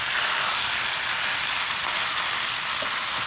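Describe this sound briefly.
Ground beef and pork chorizo sizzling steadily as they fry in a pan, with a few sharp knocks.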